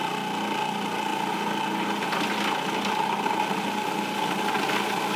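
Food processor motor running steadily, its blade chopping arugula, garlic and walnuts into pesto.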